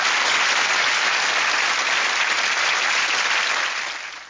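Audience applause, a steady dense clatter of many hands clapping that fades out near the end.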